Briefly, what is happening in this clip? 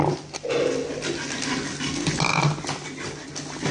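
A spoon scraping and knocking in a plastic bowl of chili sauce, in an irregular clatter with a few louder knocks.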